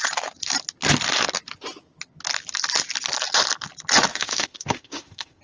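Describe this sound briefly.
2019 Topps Series 2 baseball card packs being torn open, their foil wrappers ripping and crinkling.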